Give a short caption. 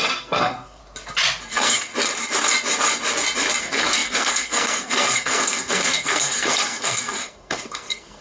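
Thin-cut fries being shaken and tossed in a stainless steel bowl.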